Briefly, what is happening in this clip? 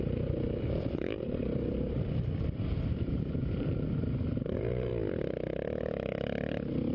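Honda CRF450's single-cylinder four-stroke engine being ridden hard on a dirt track, revving up and down, its pitch rising and falling with throttle and gear changes.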